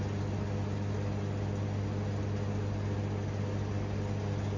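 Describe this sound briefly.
Combine harvester running at a standstill with its threshing drive engaged: the engine and the belts, chains and shafts of the threshing gear all turning.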